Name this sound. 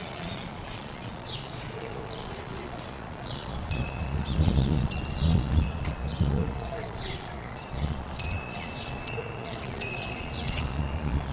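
wind chime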